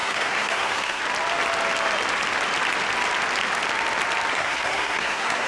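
Audience applauding, the clapping swelling up at the start and then holding steady and loud.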